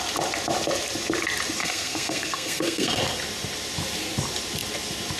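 Water boiling in a stainless steel pot, with small irregular bubbling pops. About two and a half seconds in, a glass pot lid is set on with a brief clatter, and the bubbling is quieter after that.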